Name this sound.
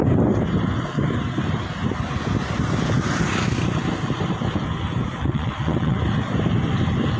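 wind noise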